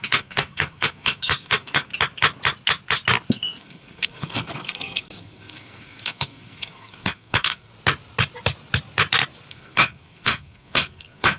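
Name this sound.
hammer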